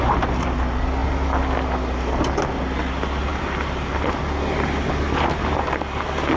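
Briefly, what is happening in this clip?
Jeep engine running at low revs, its pitch wavering, as the Jeep crawls over a rocky dirt trail, with scattered crunches and knocks of the tyres on gravel and rocks.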